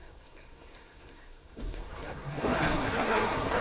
Soundscapes > Indoors
MACHAppl tcl washingmachine eofcycle with beep and birds EM272Z1
A TCL washing machine where, at the end of the cycle, a beep sounds accompanied by bird noises since I forgot to close the window.